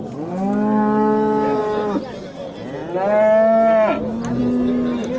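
Cattle mooing: a long moo of about two seconds, then a higher-pitched moo about two and a half seconds in, followed by lower, steadier moos.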